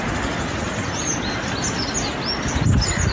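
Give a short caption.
Small birds chirping, many short high calls one after another, over a low, steady background rumble.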